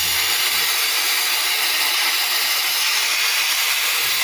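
Gas cutting torch hissing steadily, its flame heating a rivet in a truck chassis rail so the rivet head can be hammered.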